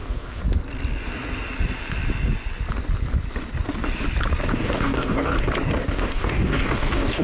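Mountain bike rolling downhill with wind rumbling on the camera's microphone; about halfway through the tyres reach rough dirt trail and the bike starts to rattle and clatter, getting louder.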